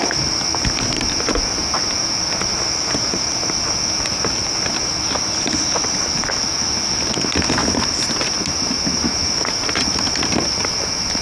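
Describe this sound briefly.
Steady high-pitched insect chorus in summer woods.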